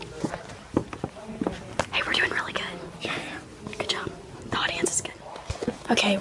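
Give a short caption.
People whispering in hushed voices close to the microphone, in short irregular bursts.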